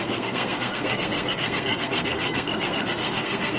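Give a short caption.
A hand-held sanding block rubbing a thin balsa wood sheet in quick, short back-and-forth strokes to thin it down, giving a steady scratchy rasp. It stops briefly a few times.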